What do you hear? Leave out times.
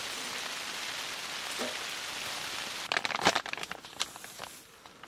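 Steady heavy rain mixed with sleet falling on a tent.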